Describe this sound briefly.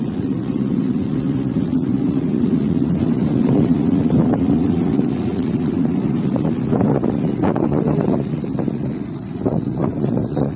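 Motorcycle engine running steadily while the bike rides along, its pitch shifting slightly with speed.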